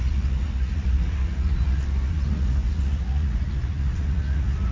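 Low, steady outdoor rumble with a few faint, short chirps scattered through it.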